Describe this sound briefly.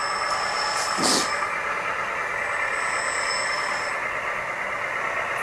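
Sound module of a LESU 1/14 RC articulated dumper playing a steady engine-running sound as the model reverses.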